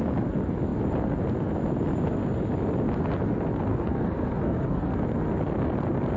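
Steady wind noise on a GoPro action camera's microphone, mixed with tyre rumble from a RadRover fat-tire e-bike rolling along at speed.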